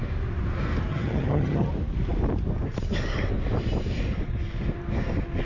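Wind buffeting the microphone of a camera on a moving bicycle: a steady, heavy low rumble, with a few brief hissy rushes about halfway through.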